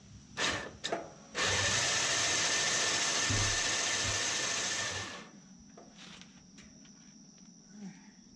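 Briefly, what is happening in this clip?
Salvaged winch motor driving the electric-converted MTD Yard Machine lawn tractor through its 24 V speed controller, running hard in forward gear.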